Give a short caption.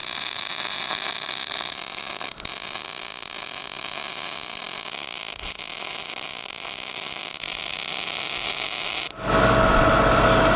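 MIG welding arc sizzling steadily as a single-pass fillet bead is laid along a shipping container's steel corner casting onto a steel plate, on metal with some paint and dirt left in the joint.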